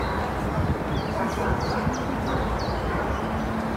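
Small birds chirping in a few short, quick high calls in the middle, over a steady bed of low outdoor background noise.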